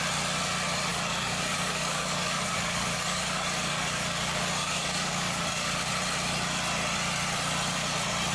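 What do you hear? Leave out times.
The small engine of a walk-behind reaper-binder running steadily while the machine cuts rice and ties it into sheaves.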